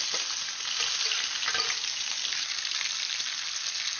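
Sliced shallots sizzling steadily in hot oil with the tempering spices and curry leaves in a kadai, stirred with a steel ladle. This is the tadka (thalippu) stage of making sambar.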